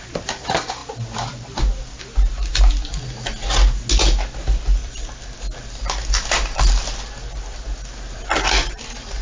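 A cardboard trading-card hobby box is handled and opened by gloved hands. There are scattered scrapes, taps and a tearing of cardboard and wrapping, the sharpest about three and a half seconds in and again near the end.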